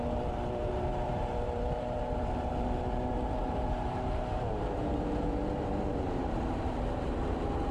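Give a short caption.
Electric-converted Kawasaki KLX motorcycle cruising at about 90 km/h: a steady rush of wind and road noise.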